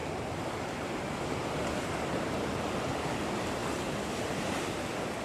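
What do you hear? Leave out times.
Sea surf and breaking waves rushing steadily.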